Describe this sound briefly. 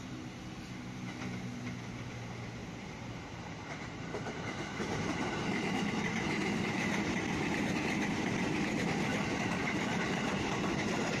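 Ex-JR East 205 series electric commuter train passing.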